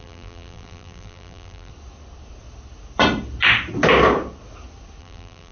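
A pool shot: the cue tip strikes the cue ball with a sharp click, the cue ball clacks into an object ball about half a second later, and a third, longer and duller knock follows.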